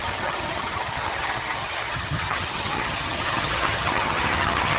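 Skis sliding over packed snow, a steady scraping hiss, with wind rumbling on the microphone in the second half. A single sharp click about halfway through.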